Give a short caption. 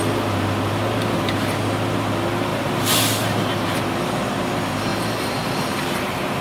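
Diesel engine of an Iveco Trakker truck-mounted concrete boom pump running steadily under load while pumping concrete.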